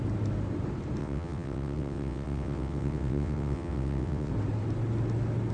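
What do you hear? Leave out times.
Steady road noise of a car cruising on a freeway: tyre rush with a low engine and drivetrain drone.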